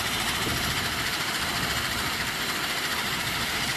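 An engine running steadily: a continuous low rumble with an even hiss over it.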